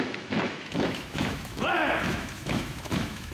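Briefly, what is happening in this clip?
A file of police recruits marching in step on a hard floor, their footfalls thudding in a steady rhythm.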